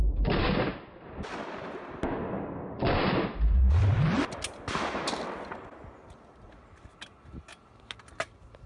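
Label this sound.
shotgun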